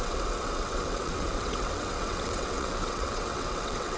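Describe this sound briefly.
Steady driving noise of a car on a snow-covered road, heard inside the cabin: engine and tyre noise with no change in pace.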